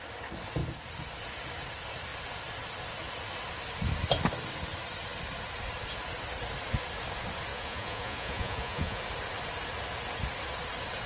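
Vegetables and potatoes sizzling steadily as they stir-fry in hot oil, with a few light knocks of a utensil against the cooking pot. The sizzle grows louder near the end.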